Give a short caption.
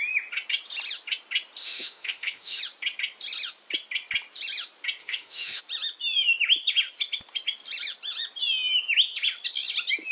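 Icterine warbler singing: first two short trains of fast, rapidly repeated notes.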